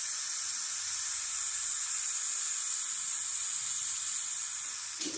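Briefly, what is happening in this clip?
Pressurised water spraying in a thin, steady hissing jet from a knife cut in a PVC pipe, the leak reopened under high pump pressure.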